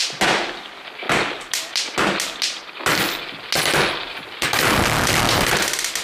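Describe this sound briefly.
A quick string of sharp bangs, each dying away with a short tail, coming faster and closer together.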